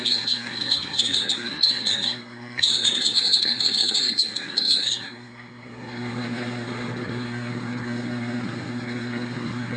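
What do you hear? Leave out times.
Myford 254 lathe running while a one-inch drill bores out a rear axle shaft held in its hub. Under a steady machine hum, a high wavering squeal from the cut comes in stretches with short breaks.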